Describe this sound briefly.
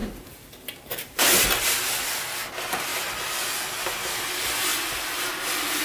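Cardboard packaging being handled: a few knocks and rubs.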